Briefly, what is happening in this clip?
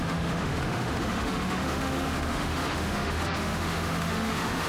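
Street stock race car's engine heard from an onboard camera, running hard at racing speed, loud and steady, its pitch rising and falling with the throttle through the turns.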